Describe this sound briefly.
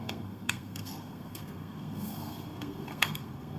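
Small sharp clicks and taps of a precision screwdriver against the plastic housing of a Philips electric shaver being prised apart, scattered irregularly.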